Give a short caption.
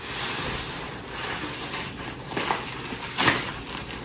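Roof rack parts being handled and shifted about: rustling and scraping with a few sharp knocks.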